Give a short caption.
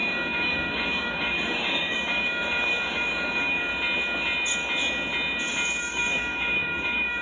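Double-stack intermodal freight cars rolling past.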